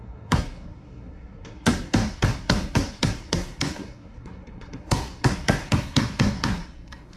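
Hammer striking a tool held against the edge of an old wooden door, with sharp, ringing metal-on-metal blows: one strike, then two quick runs of about four blows a second with a short pause between them.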